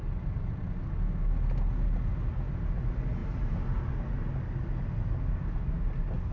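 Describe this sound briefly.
A car driving, heard from a dashcam inside the cabin: a steady low rumble of engine and road noise.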